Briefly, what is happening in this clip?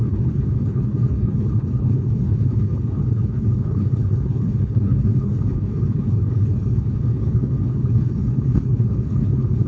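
Cabin noise inside an ATR 42 twin-turboprop airliner in flight: the steady low drone of its propellers and engines, with a thin constant whine above it.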